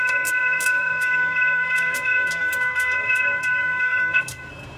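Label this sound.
crossing bell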